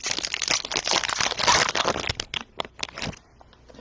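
Trading-card pack wrapper being torn open and crinkled by hand: a dense crackling that stops about three and a half seconds in.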